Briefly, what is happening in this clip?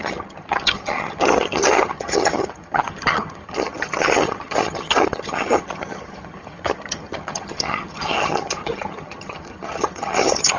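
Close-miked biting and chewing of sweet-and-spicy sauced pork intestine, an irregular run of wet mouth sounds and bites.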